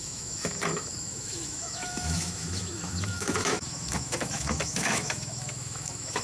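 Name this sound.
plastic panels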